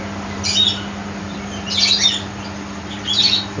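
A bird giving short, high chirping calls about every second and a half, three times, over a steady low hum.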